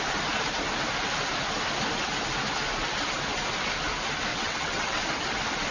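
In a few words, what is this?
rain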